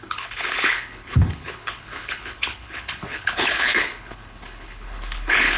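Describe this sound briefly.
Close-miked eating sounds: chewing, sucking and lip-smacking while gnawing meat off braised pork bones, in short irregular bursts.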